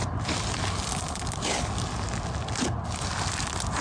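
Rough-textured slime kneaded and pressed by hand, crackling steadily, with four louder crunching squeezes about a second apart.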